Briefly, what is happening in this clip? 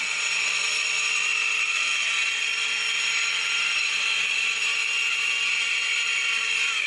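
TackLife corded mini circular saw with a fine 60-tooth blade running steadily at full speed while cutting plywood, a high motor and blade whine.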